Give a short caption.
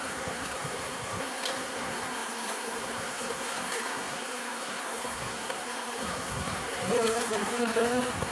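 Swarm of honey bees buzzing steadily in a continuous hum, with a few light knocks.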